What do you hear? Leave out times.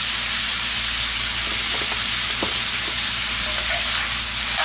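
Pork and smoked sausage pieces sizzling as they brown in lard in a deep cast-iron skillet, with a steady frying hiss. A metal spoon stirs them, scraping and clinking against the iron now and then.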